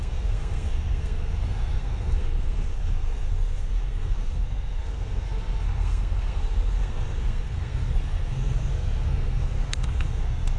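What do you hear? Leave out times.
City bus running, a steady low engine and road rumble.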